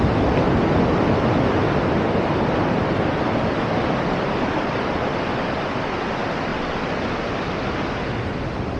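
Steady rush of surf breaking and washing on a beach, easing a little near the end.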